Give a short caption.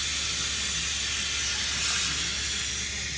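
Compressed air hissing in long bursts from an air-hose chuck into a small ATV/kart tire, with air escaping past the unseated, leaking bead.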